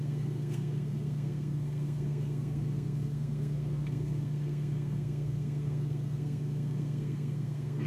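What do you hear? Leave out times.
A steady low electrical or motor hum holds unchanged throughout.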